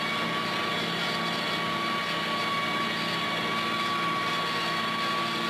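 Antonio Carraro 10400 TTR tractor engine running steadily under load while its PTO-driven BCS Rotex rotary mower cuts grass, heard from inside the cab. A steady high whine sits above the engine note.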